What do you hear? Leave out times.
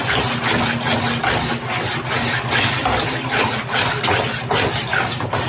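Wire whisk beating a runny egg-and-sugar batter in a plastic basin.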